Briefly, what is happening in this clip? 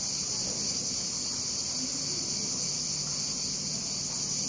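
Steady high-pitched chorus of cicadas in summer heat, unbroken throughout, over a faint low hum.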